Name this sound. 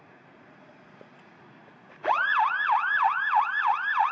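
fire truck siren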